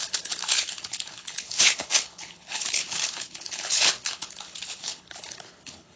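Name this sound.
card pack wrapper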